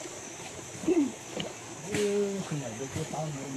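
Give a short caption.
Steady, high-pitched drone of forest insects, with a few faint murmured voices and light handling clicks now and then.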